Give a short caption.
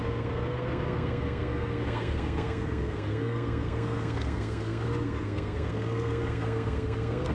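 Snowmobile engine running steadily while being ridden along a trail, its pitch rising and falling slightly with the throttle.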